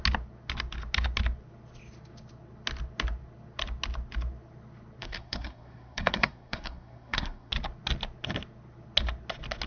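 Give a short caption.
Fingers typing on an RGB-backlit computer keyboard, close up: irregular key clicks and taps with soft low thumps.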